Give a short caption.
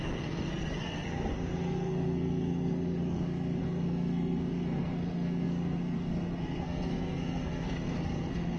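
Mack semi truck's diesel engine and exhaust running as the truck drives slowly.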